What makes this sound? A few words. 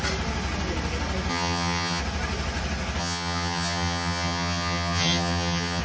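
spatula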